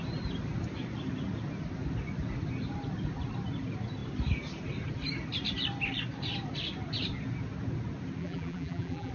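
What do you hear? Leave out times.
Small birds chirping.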